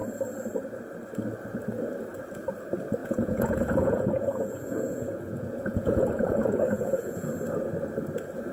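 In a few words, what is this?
underwater ambience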